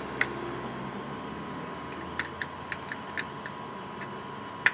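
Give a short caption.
A USB plug and cables being handled and plugged in.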